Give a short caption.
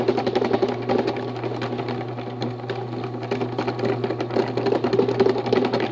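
Sand muller's homebuilt gear reduction running: a Maytag washing machine motor hums steadily while a three-tooth ball-bearing lantern gear clatters rapidly against the curved plywood rack teeth.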